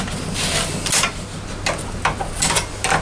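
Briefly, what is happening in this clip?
Irregular clicks and light scraping of a knitting machine's metal needles as a small comb holds them down along the needle bed while the needle-retainer strip is pushed back in past them.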